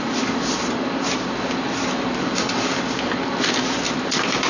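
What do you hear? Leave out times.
Paper handling, an envelope and a letter opened and shuffled.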